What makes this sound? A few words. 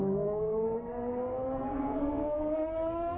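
motorcycle engine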